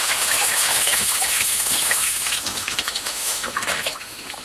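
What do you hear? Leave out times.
Water from a hose pouring into a fish tank.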